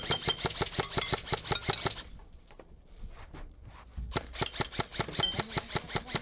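Airsoft rifle firing on full auto: a rapid burst lasting about three seconds, a pause of about two seconds, then a second rapid burst that keeps going.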